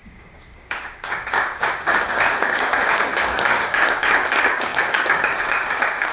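Audience applauding at the end of a lecture, starting suddenly about half a second in and tapering off near the end.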